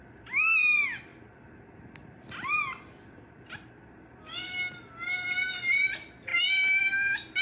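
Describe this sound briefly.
Domestic cat meowing over and over: about fifteen separate meows, most rising and falling in pitch.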